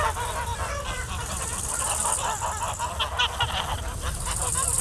Güstebieser Loose, Neulewin - river Oder dike, a flock of geese
Güstebieser Loose, Oderbruch, at the river Oder, on the dike, listening to a flock of fat geese.
(Sony PCM D50, DPA4060)
Neulewin, Germany, 29 August 2015, ~14:00